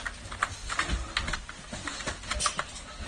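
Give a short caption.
Computer keyboard being typed on.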